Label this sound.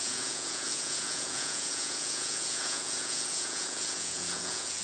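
compressed air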